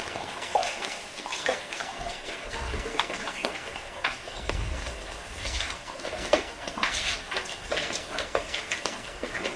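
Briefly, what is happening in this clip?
Footsteps crunching over fallen plaster and debris on the floor, a run of irregular crackles and crunches.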